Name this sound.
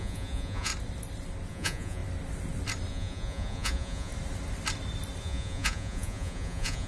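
ticking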